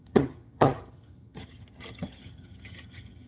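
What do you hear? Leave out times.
Items being handled in a cardboard box.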